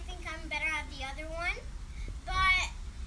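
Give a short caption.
A young girl talking in short phrases.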